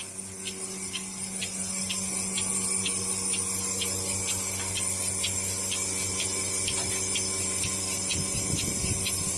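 Portable milking machine running: the electric vacuum pump hums steadily while the pulsator ticks evenly, about three times a second. A low rumble from handling near the end.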